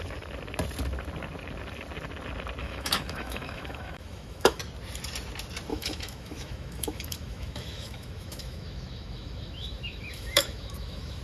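Scattered sharp clinks and knocks of dishes and utensils, a few seconds apart, the loudest about four and a half and ten seconds in, over a low steady background rumble.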